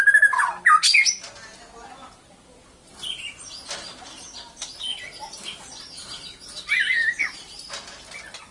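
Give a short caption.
White-rumped shama singing a varied series of whistled, gliding and chattering phrases.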